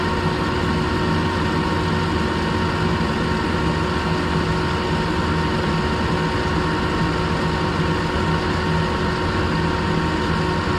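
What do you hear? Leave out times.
Metal lathe running with a steady gear whine and hum while facing a steel plate held in a four-jaw chuck.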